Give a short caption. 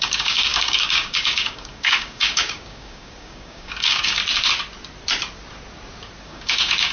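Typing on a computer keyboard.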